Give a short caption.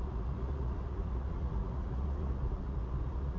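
2024 Porsche Cayenne being driven at a steady pace: an even low rumble of engine and road noise with a faint steady hum, no change in speed.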